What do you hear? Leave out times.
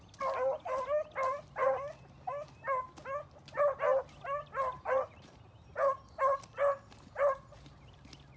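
Beagles baying in short, rapid chop barks while running a rabbit's scent trail.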